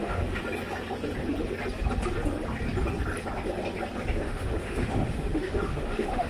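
Koi splashing and slurping at the water's surface as they take food pellets, an irregular patter of small splashes and gulps over a steady water noise.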